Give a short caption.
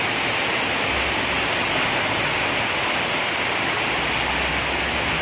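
Steady hiss of heavy rain, with the low drone of truck engines pulling up a steep hairpin bend; the engine note comes and goes and shifts several times as different trucks pass.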